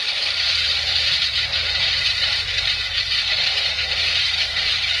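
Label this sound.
dump truck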